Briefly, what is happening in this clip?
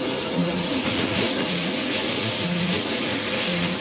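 Ryobi electric pressure washer running steadily, its motor and pump humming with a constant high tone over it, while the water jet hisses against the concrete.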